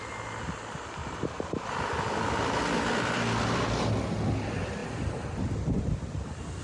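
A motor vehicle passes on the road, its engine and tyre noise swelling to a peak about three seconds in and then fading, with wind on the microphone throughout.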